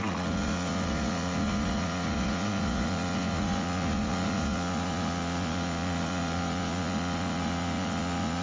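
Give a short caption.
Siemens EQ500 bean-to-cup espresso machine humming steadily as it pumps and dispenses coffee for a latte macchiato.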